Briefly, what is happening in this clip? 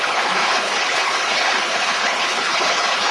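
Fast river water rushing steadily over rocks.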